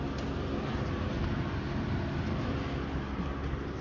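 A steady low mechanical hum with a faint hiss, holding level with no sudden knocks or clicks.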